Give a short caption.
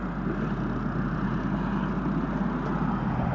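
Road traffic from a highway.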